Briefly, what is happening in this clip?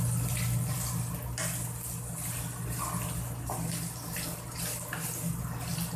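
Ground pork and sliced sausage sizzling in a frying pan as a wooden spatula stirs them, with scattered light knocks of the spatula.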